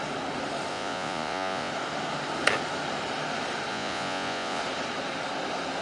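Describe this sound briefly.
Steady drone and water wash from a large container ship moving past close by.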